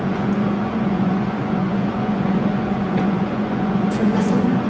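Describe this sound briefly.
MIG welding set running with a steady low buzzing hum over a hiss, as a new neck bar on a motorcycle frame is about to be tacked in place.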